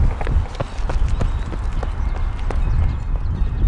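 Brisk footsteps on a paved sidewalk, about three steps a second, over a low rumble of wind on the microphone.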